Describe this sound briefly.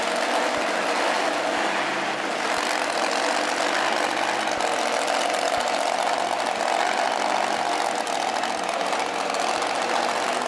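Exposed front-mounted engine of the Inter Techno Predator pulling vehicle running steadily at low speed as the machine rolls slowly across the arena.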